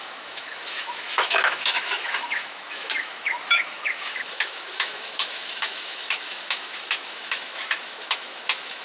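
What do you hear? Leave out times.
Kitchen knife cutting kernels off a fresh white corn cob, the blade tapping sharply on the chopping board.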